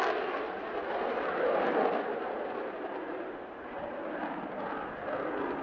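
Twin J79 turbojet engines of an F-4EJ Kai Phantom at high power as the jet climbs away after a touch-and-go: a rough, rushing jet noise that swells about two seconds in and then eases a little.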